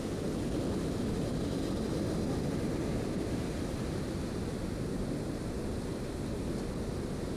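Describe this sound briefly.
Steady low rumble of wind buffeting the camera microphone, with surf breaking on the beach underneath.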